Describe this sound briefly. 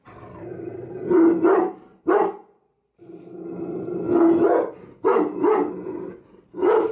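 Rottweiler barking at something outside a window, guarding the house: loud, deep barks in clusters, some drawn out with a growl, with brief pauses between the volleys.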